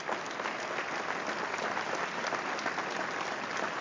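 A large seated audience applauding, many hands clapping at once in a dense, steady wash.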